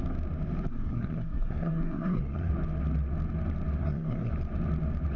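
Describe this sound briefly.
Jet boat's big-cubic-inch aluminum engine, topped with a blower, running under way.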